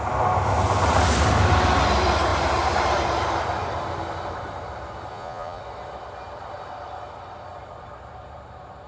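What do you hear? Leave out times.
Class 68 diesel-electric locomotive passing through a station.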